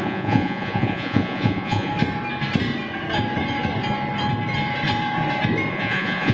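A wooden danjiri festival float being hauled and turned on the road: its big wooden wheels rumble and creak over a dense crowd din, with frequent short knocks and a few brief squealing slides.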